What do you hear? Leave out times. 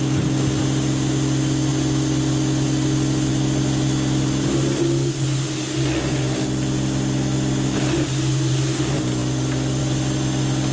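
Greenworks 2000 psi electric pressure washer running steadily with a loud, even motor-and-pump hum under the hiss of water spraying from its surface cleaner as plastic growing trays are washed. The hum wavers briefly a few times.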